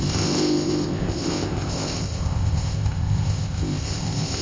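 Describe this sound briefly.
Quad (ATV) engine revving up and down as it rides along a rough dirt trail.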